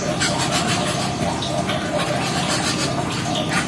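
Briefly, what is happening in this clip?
Water trickling steadily, with many small drips and splashes.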